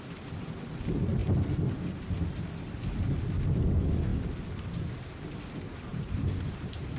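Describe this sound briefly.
Steady rain with several low rumbles of thunder rolling in and fading.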